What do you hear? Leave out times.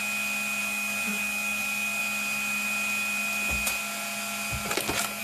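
Vacuum cleaner motor running with a steady hum and whine.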